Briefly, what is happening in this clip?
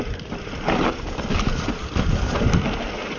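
Riding noise from a full-suspension Specialized Enduro mountain bike on a dirt forest trail: wind buffeting the action camera's microphone and tyres rumbling over the ground, with frequent clattering and ticking from the chain and frame over bumps.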